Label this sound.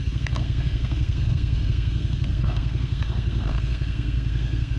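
motorcycle engine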